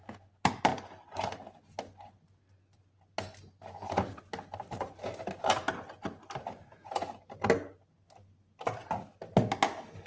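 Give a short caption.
Screwdriver prying and scraping at a stuck thermostat in its housing on a Ford 3.5L EcoBoost engine: a run of irregular clicks, taps and short scrapes in clusters, with the thermostat not yet coming free.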